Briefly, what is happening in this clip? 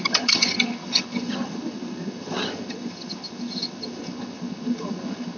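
A few light, sharp clicks and snaps of rubber loom bands being stretched onto the plastic pins of a Rainbow Loom.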